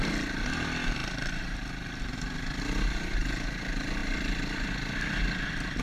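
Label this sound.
motorcycle engine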